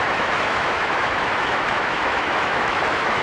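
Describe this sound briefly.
Television studio audience applauding steadily to greet a performer coming on stage.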